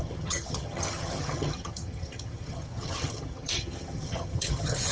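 Metal chopsticks clicking against a glass bowl of noodle soup while picking out pieces of meat: a few sharp, separate clicks over several seconds, with faint wet eating sounds between them.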